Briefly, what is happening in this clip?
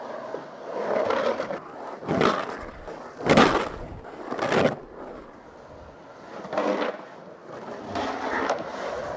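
Skateboard wheels rolling over a concrete bowl, the sound swelling and fading as the rider carves up and down the walls, with truck grinds scraping along the coping. Several sharp clacks of the board hitting the concrete cut through.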